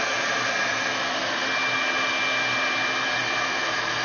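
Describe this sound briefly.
Handheld hair dryer running steadily, blowing air with a thin high whine over the rush.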